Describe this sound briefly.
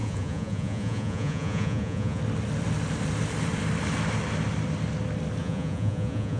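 Small inshore pot-fishing boat motoring past at speed.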